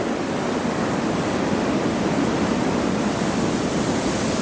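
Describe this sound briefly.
Strong wind blowing in a steady, rushing gust.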